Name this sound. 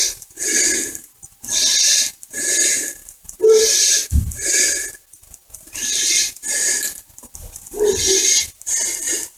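breathing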